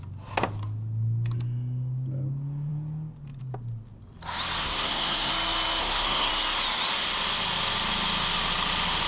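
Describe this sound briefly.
Power drill with a large bit boring a hole through the plastic wall of an Otterbox case.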